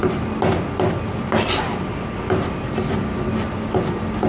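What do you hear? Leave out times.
Chef's knife slicing raw tuna on a plastic cutting board.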